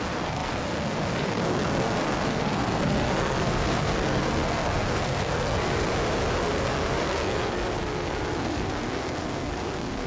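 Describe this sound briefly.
Roar of the Ares I-X's solid rocket motor during the climb after liftoff, a steady rushing rumble.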